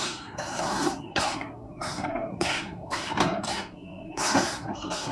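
Metal spoon scraping and turning dry raw rice flour in a metal kadai while the flour is dry-roasted, in repeated irregular strokes about two a second.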